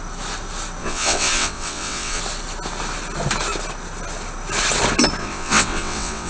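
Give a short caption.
Steady low hum in a parked semi truck's cab, with scattered clicks and knocks.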